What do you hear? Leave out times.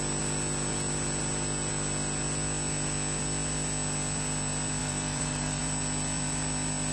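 Steady electrical hum with several fixed tones, including a high whine, over a constant hiss: system noise on the nest camera's audio feed, with no bird calls.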